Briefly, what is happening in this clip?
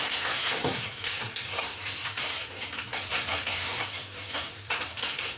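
Electric hand mixer running, its beaters churning a thick batter in a stainless-steel bowl with a steady motor whine.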